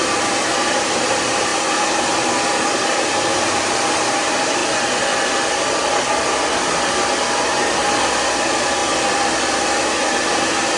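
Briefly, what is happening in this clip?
Hand-held hair dryer running steadily: an even rush of air with a faint steady motor whine, unchanging throughout.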